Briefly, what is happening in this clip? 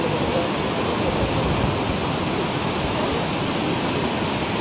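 White water rushing over rock rapids and a waterfall: a steady, even noise that does not change.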